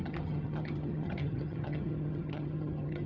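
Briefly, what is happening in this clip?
Horse-drawn tram running on its rails.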